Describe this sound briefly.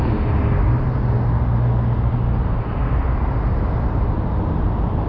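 City street traffic heard from outside a car as it drives: a steady mix of engine and road noise that swells a little now and then.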